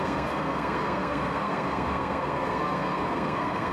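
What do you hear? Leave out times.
Sanriku Railway 36-100 series diesel railcar running at speed through a tunnel. It makes a loud, steady rumble with a constant mid-pitched drone throughout.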